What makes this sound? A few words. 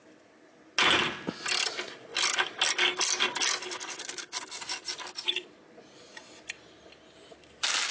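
ratchet wrench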